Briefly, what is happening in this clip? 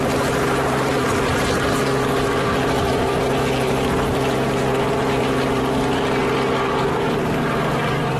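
Light helicopter in flight, its engine and rotor running loud and steady.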